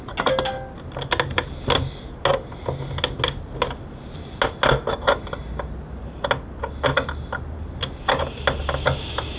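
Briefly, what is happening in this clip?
Irregular sharp clicks and taps of small screws and a screwdriver handled against the sheet-metal case of a video entertainment system unit being screwed back together.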